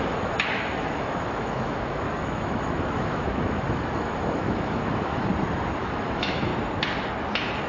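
Steady rumble of road traffic, with a run of sharp, evenly spaced knocks about two a second, once right at the start and again from about two-thirds of the way in, like hammer blows on metal.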